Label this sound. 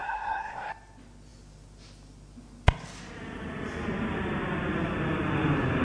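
jet airplane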